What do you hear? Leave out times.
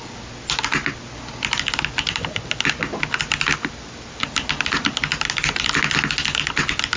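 MelGeek Mojo68 mechanical keyboard with lubed Gateron Silver Pro switches being typed on: runs of quick keystroke clacks broken by short pauses.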